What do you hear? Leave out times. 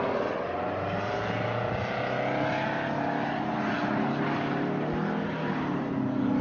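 V-22 Osprey tiltrotor's engines and proprotors running, their pitch wavering slowly up and down as the aircraft rocks and rolls out of control.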